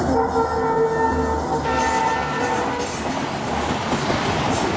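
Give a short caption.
Diesel-hauled passenger train passing at speed.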